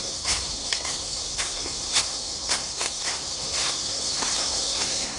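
Irregular footsteps and taps over a steady, high-pitched insect buzz.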